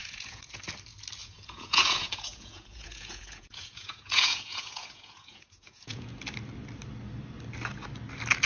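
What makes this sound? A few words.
fried tofu skin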